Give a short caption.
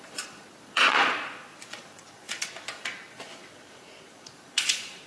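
A metal mudguard and its stays being handled and fitted with a screwdriver: scattered light clicks and metal clanks.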